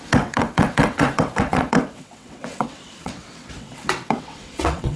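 An upturned bundt cake pan being rapped through kitchen towels to loosen the baked cake onto a plate: a quick run of about nine sharp knocks in under two seconds, then a few fainter, scattered knocks.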